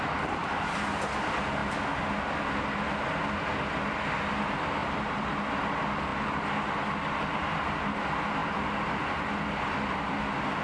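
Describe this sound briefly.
Electric train running steadily at speed, heard from inside the car: an even rumble of wheels on rail with a low hum underneath.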